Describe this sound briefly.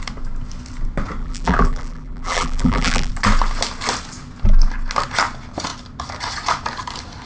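Foil trading-card pack wrappers being torn open and crinkled, with cardboard card boxes being opened and handled: irregular ripping and rustling, broken by a few knocks.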